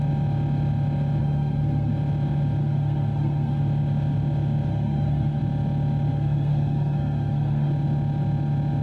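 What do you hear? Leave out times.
Cabin noise of a Boeing 777-300ER climbing out, heard at a window seat beside its GE90-115B engine: a loud, steady drone with a deep hum and several steady higher whining tones from the engine.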